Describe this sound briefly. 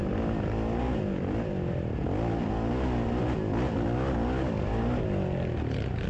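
Yamaha off-road motorcycle engine under race load on a rough dirt trail, revs rising and falling over and over as the throttle opens and shuts, heard close up from the bike itself.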